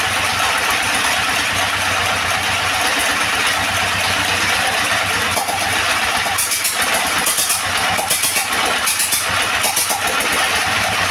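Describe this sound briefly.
S1115 single-cylinder diesel engine running steadily after being serviced and restarted, with no sign of further trouble.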